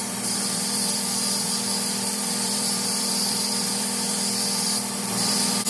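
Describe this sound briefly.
Belt grinder running with a steady hiss and a low motor hum, with slight swells now and then.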